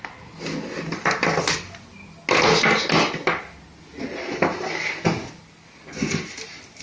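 Plastic drip-irrigation tubing and fittings handled and shifted on a tabletop: irregular rustling, clattering and clicks, loudest about two seconds in.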